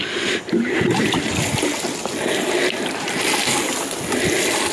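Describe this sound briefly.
Nematode solution sprinkling from a watering can's rose onto bare soil, an uneven hiss that comes and goes.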